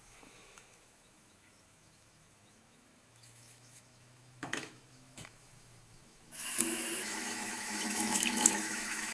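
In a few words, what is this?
water tap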